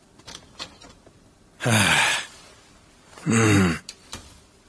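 A man sighing twice, each a breathy voiced exhale that falls in pitch, the first about two seconds in and the second a second and a half later.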